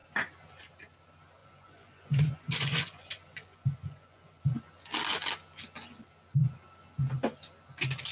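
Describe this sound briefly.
Foil trading-card packs of 2019 Panini Select Football being torn open and crinkled by hand, in several irregular bursts of crackling tearing and rustling.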